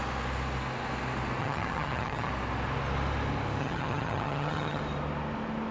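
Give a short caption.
Diesel bus engine running and pulling away.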